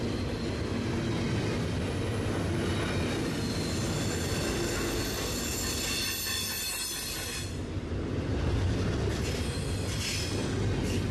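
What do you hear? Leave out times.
Cars of an intermodal freight train rolling past steadily.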